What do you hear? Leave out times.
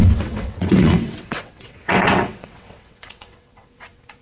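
Sheet-metal furnace vent pipe being fitted back in place.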